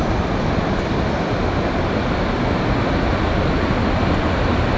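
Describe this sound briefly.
Steady rushing of river water.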